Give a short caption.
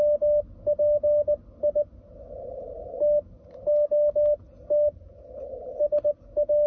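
Morse code (CW) received on the 28 MHz band through the Icom IC-705 transceiver's speaker: a single tone near 600 Hz keyed in dots and dashes, with bursts of band noise at the same pitch between characters.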